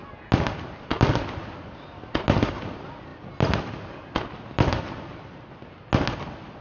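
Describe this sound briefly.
Aerial firework shells bursting: about ten sharp booms, some in quick pairs, each trailing off in a rolling echo.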